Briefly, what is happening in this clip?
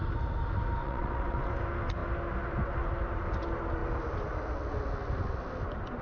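Electric bike's hub motor whining while riding, its pitch sliding up and down with speed, over wind rumble on the microphone.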